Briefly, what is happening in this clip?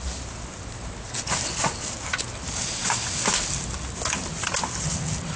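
Scattered rustles and clicks of someone rummaging through a pile of trash, clothes and plastic bags.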